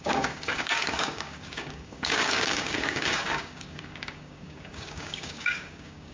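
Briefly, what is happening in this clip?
Hands handling kitchenware and dried mushrooms at a table: a series of short clinks, knocks and rustles from a metal baking tray, a clip-top glass jar and dried wood ear fungus.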